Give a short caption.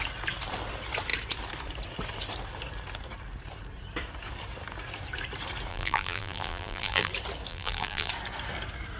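Water trickling and splashing, with scattered small clicks and knocks.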